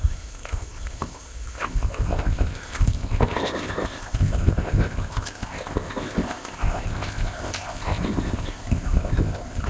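Paddle strokes splashing and dripping beside a small paddled boat on shallow creek water, with an uneven low rumble on the microphone.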